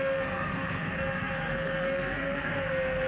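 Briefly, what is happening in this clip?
JCB 3DX backhoe loader's diesel engine running steadily under working load as the backhoe arm shifts soil, with a steady whine that wavers slightly in pitch.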